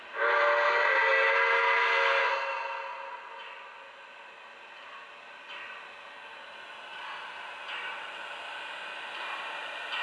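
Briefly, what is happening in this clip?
Lionel VisionLine Niagara model steam locomotive's onboard sound system sounding a multi-tone steam whistle: one long blast.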